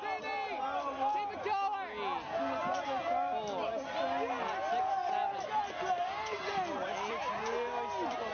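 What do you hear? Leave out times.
Spectators shouting and cheering, many voices overlapping.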